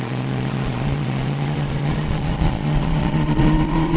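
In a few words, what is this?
outboard motor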